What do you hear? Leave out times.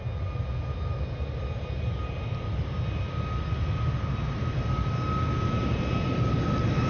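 Boeing 737 MAX 8's CFM LEAP-1B jet engines running, a steady whine that slowly fades.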